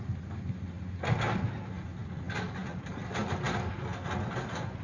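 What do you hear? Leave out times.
Hydraulic crawler excavator's diesel engine running steadily, with several sharp knocks and clanks from the machine's work.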